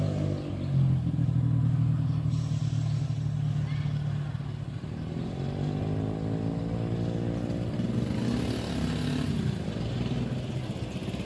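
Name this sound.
train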